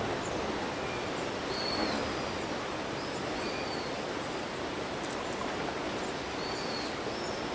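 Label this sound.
bird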